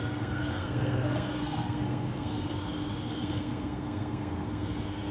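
Steady mechanical hum with one constant mid-low tone over a low rumble and faint hiss, unchanging throughout.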